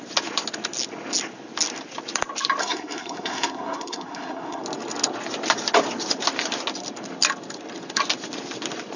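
Scattered light metallic clicks and clinks as the ARP rod bolts and connecting-rod cap of an LS engine are handled by hand, with one sharper metal click a little past the middle.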